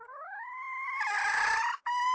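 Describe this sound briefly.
A junglefowl hen calling: one long call that rises in pitch.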